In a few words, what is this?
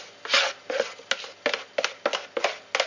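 spatula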